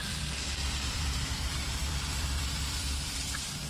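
Merganser and ring-necked duck breasts and hearts sizzling in butter on a Blackstone flat-top griddle. A steady hiss with a few small pops over a low rumble, easing slightly near the end.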